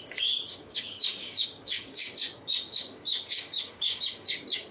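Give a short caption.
Newly hatched chick peeping in rapid, high, short chirps, with a couple of brief pauses, as it is helped out of its shell.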